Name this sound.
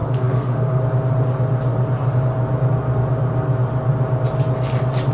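electrical hum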